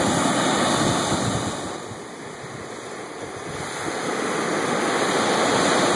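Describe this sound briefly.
Ocean surf breaking and washing up a sandy beach.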